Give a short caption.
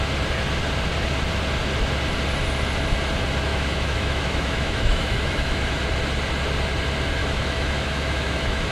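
Helicopter in flight, heard from inside the cabin: a steady, unbroken engine and rotor noise with a constant low drone and several steady hum tones.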